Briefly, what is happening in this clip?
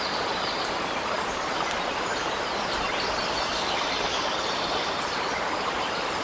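Steady outdoor background hiss with short bird chirps.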